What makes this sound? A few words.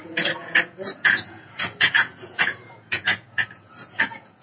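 hammer and chisel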